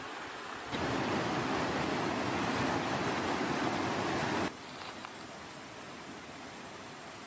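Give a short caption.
Steady rushing of a stream's flowing water.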